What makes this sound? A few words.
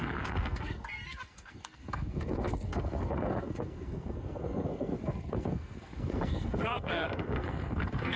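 wind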